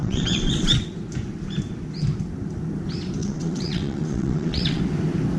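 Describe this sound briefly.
Brown-eared bulbul calling.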